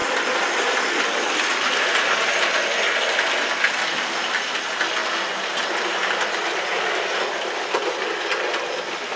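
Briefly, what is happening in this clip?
Model train running along the track: a steady rolling rush of wheels on rails with a few faint clicks.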